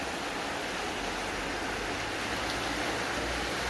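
A wide, muddy mountain river in fast flow, its water rushing steadily with a low rumble underneath.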